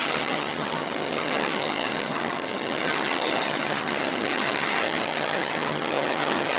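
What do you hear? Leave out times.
Intermodal freight train rolling past close by, trailers on flatcars and double-stack container well cars, its steel wheels running steadily over the rails.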